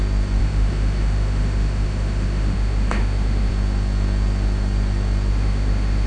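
Steady electrical mains hum with a faint high whine and hiss, and one sharp click about two and a half seconds in.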